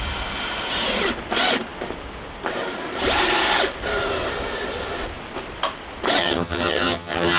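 Cordless DeWalt power driver sinking screws into wooden floor framing in a series of start-stop bursts, the loudest about three seconds in and three short ones near the end.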